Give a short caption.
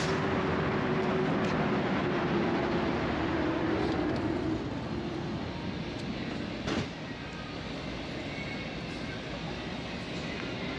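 Steady outdoor rush of wind and traffic on the microphone, with a faint hum passing through.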